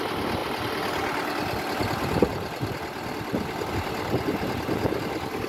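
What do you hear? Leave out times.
Diesel engine of a trailer concrete pump running steadily.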